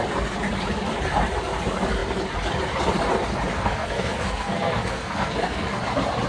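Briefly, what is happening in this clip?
Water trickling and splashing down through stacked vertical planter towers into an aquaponics fish tank, a steady even splashing.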